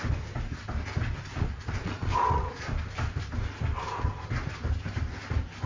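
Quick, rhythmic thuds of feet and hands working on the floor and hard breathing from people doing mountain climbers, with three short, high squeaks along the way.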